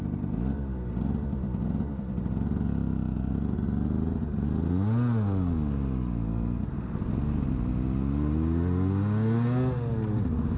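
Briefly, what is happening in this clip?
Aprilia 50cc motorcycle engine running under way. Its pitch dips and climbs again early, peaks and falls back.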